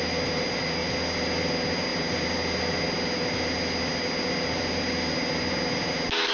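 Cessna 172's engine and cabin noise as a steady drone with a hiss over it, at climb power just after takeoff. A short burst of a voice cuts in near the end.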